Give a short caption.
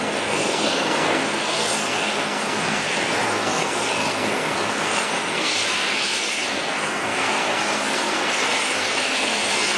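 De Havilland Canada Dash 8's twin turboprop engines running at taxi power, a steady propeller drone with a loud engine rush over it that neither builds nor fades.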